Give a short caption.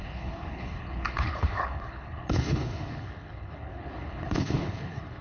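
Aerial fireworks display.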